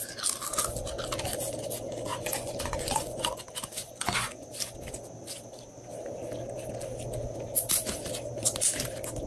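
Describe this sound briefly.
Hands handling a jar of purple glitter clear slime.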